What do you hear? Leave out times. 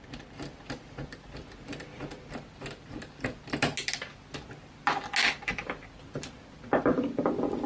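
Small metallic clicks and clinks of a Mul-T-Lock Junior lock cylinder and its pins being worked with a thin pin tool over a wooden pinning tray, in scattered clusters.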